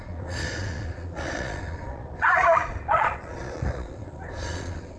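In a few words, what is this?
dog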